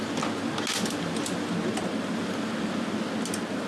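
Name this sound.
cordless drill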